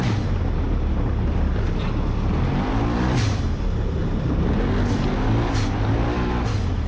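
Side-by-side UTV engine racing on a dirt track, its pitch rising and falling again and again as it is revved and backed off, over a heavy rumble. A few sharp knocks come through, about four across the stretch.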